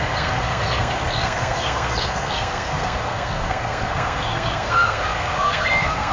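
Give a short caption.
A 280 HP Walker railmotor's diesel engine running with a steady low drone as the railcar approaches, with birds chirping over it.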